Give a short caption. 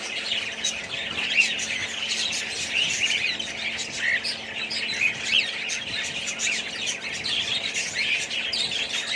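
A flock of aviary parrots, cockatiels among them, chattering all at once: continuous overlapping chirps and squawks with no pause. A faint steady hum runs underneath.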